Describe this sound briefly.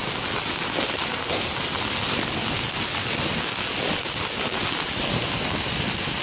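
Chicken intestines and unlaid egg yolks sizzling on a hot stone slab over a wood fire, with the fire crackling. A steady hiss is dotted with small ticks.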